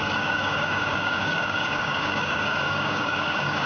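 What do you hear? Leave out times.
Freshly repaired column drill press running steadily and drilling a hole in a steel strip, its motor and gears giving a steady high whine over a lower hum.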